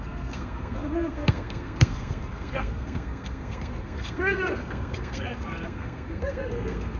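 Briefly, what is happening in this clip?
Futsal ball being kicked and bouncing on a hard outdoor court during play.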